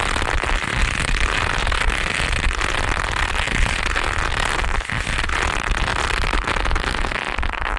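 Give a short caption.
Black leather gloves rubbed and squeezed close to a binaural microphone, giving a dense, crackling leather creak with a few brief pauses.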